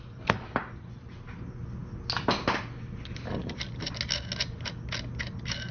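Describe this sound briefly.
Light metallic clicks and knocks from hand work on suspension parts and tools. A few separate knocks come first.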